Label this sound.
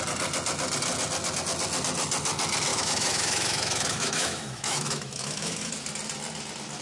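car engine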